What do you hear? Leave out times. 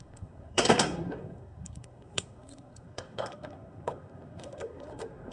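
Irregular small clicks, taps and knocks of motorcycle parts and hardware being handled and fitted by hand during assembly.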